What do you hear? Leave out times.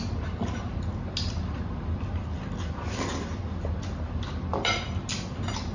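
Eating at a table with fingers and spoons: chewing and mouth sounds mixed with scattered clicks and clinks of ceramic plates and bowls.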